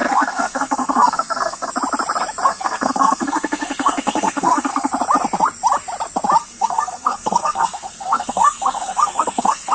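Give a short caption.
White-breasted waterhens calling.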